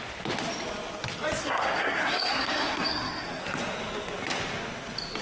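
Ball hockey sticks and ball clacking on a gymnasium floor: a string of sharp knocks, a second or so apart, echoing in the hall. Players shout briefly near the middle.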